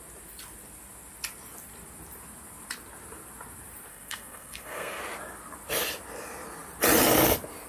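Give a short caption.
Wooden chopsticks clicking lightly against a metal pot lid as ramyeon noodles are lifted, a few scattered ticks.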